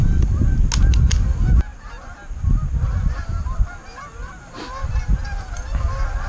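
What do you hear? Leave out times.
Canada geese honking: faint, continuous flock chatter throughout.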